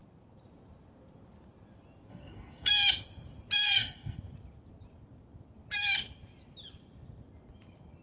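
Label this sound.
blue jay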